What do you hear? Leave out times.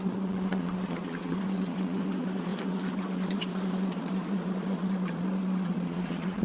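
Water rushing and lapping along the hull of a small timber Heron sailing dinghy under sail, with wind noise and a steady low hum.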